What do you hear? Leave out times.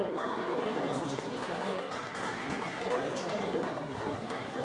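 Ten-pin bowling alley noise.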